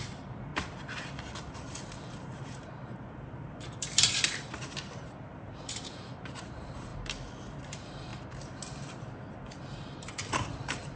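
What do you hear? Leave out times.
Small plastic model-kit parts and sprues being picked up and handled in a cardboard box.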